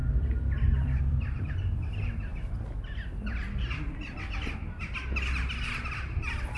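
A flock of birds calling and chattering densely, the calls thickening and growing louder about halfway through. A steady low rumble lies underneath.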